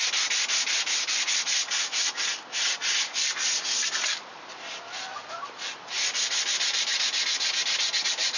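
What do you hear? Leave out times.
Hand-sanding the rust off an old handsaw's steel blade with a sanding block.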